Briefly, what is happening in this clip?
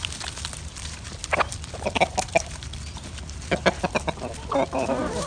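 Backyard hens clucking softly and intermittently.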